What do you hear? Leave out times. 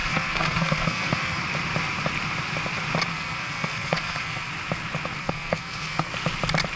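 Mountain bike rolling fast over a gravel forest path.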